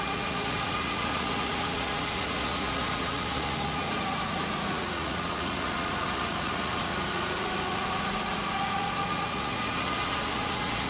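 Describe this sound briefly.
Belt-driven wheat thresher running at working speed with steady whining tones, driven by a FIAT 640 tractor's diesel engine.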